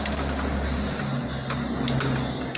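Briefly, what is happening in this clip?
About half a dozen sharp clicks and small knocks at irregular intervals, from parts being handled inside an open desktop computer case, over a steady low hum.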